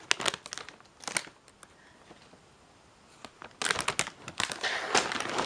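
Plastic chip bag crinkling and rustling as it is handled, in two spells of crackly noise with a quiet gap of about two seconds between them.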